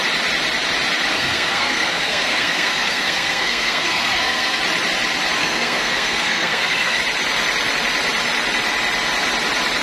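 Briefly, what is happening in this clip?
Band sawmill running steadily, its motor and blade making an even mechanical noise with a steady high whine.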